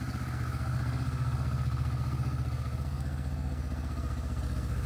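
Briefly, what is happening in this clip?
Kawasaki Vulcan S's 649 cc parallel-twin engine idling steadily through a black slip-on exhaust.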